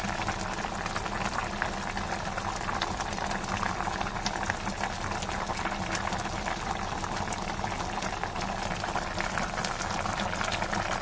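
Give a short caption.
Fish soup of salmon and vegetables simmering in a stainless steel pot: a steady bubbling hiss.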